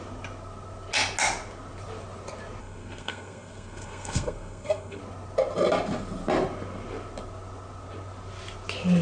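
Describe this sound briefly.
Clicks and knocks of a small plastic object being handled and fitted together in the hands.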